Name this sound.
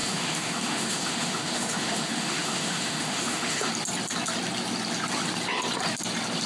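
room tone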